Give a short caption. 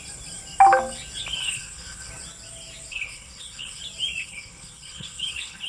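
Birds chirping again and again in the background over a steady high hiss.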